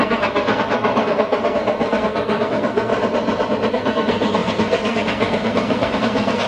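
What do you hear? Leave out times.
Spokane, Portland & Seattle 4-8-4 steam locomotive No. 700 running under steam as it comes up and passes close by with a passenger train.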